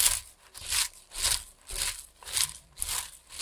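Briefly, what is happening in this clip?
Salted shredded cabbage being squeezed and massaged by a gloved hand to soften it.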